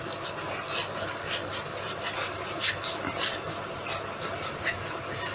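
Oil sizzling steadily in a cast-iron kazan of frying meat, onion and carrot, with scattered small pops and crackles.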